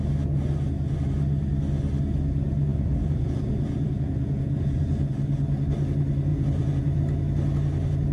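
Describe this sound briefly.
1979 Chevrolet Camaro Z28's 350 V8 idling steadily, heard from inside the cabin.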